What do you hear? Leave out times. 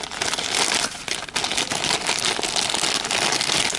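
Clear plastic packaging bag crinkling and rustling in a dense, irregular run as hands pull it open and off the adapter.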